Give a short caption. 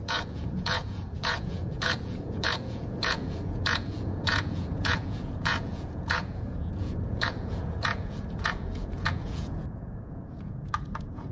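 Ratchet wrench clicking as the oil filter housing cap is tightened with a cap socket on an extension.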